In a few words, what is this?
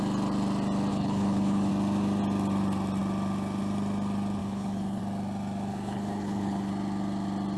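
lawn mower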